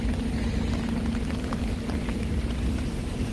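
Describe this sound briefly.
Heavy rain falling steadily on a city street, with a steady low hum and rumble underneath.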